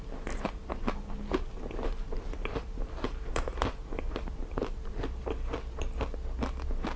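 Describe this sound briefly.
Close-up biting and chewing of a frozen, hard-coated ice cream bar on a stick: the frozen shell cracks in a dense run of small crisp crunches and crackles throughout. A faint steady hum runs underneath.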